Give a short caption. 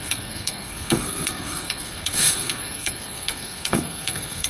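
Antique French Paris clock movement by Vincenti, with a front-mounted escapement, ticking steadily and evenly as its pendulum swings: the clock running without trouble.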